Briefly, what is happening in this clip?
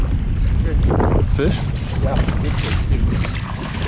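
Wind buffeting the microphone on a boat over choppy lake water.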